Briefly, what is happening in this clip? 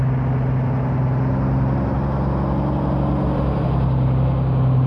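Heavy trucks pulling flatbed and lowboy trailers slowly past close by.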